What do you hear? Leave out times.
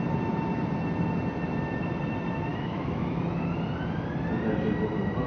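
Long Island Rail Road M7 electric multiple-unit train pulling out and accelerating away.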